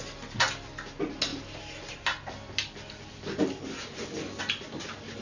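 Two people eating by hand: fingers scooping wet curry and rice off plates, chewing and mouth smacks, with light clinks of the plates. The sounds come as irregular short clicks and soft smacks.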